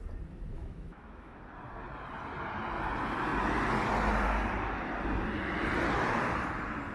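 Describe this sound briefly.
Road traffic: cars passing one after another, each rising and fading away, over a steady hum of street noise.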